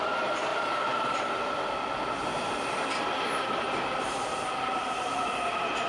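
Washington Metro 7000-series railcars rolling along the platform, with a steady high whine over the running noise of the wheels and a few faint clicks.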